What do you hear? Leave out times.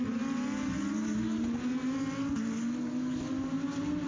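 GT3 race car engines at full racing speed, passing one after another: the pitch climbs in repeated rises with each upshift and falls away on braking and downshifts.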